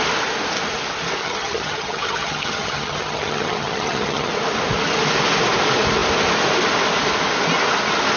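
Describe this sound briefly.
Surf washing onto a beach.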